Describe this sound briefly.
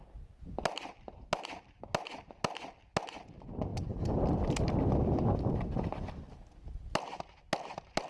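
A 9mm Open-division compensated race pistol firing rapid strings of shots during a timed stage run, in quick pairs and runs of up to eight shots with short breaks between positions.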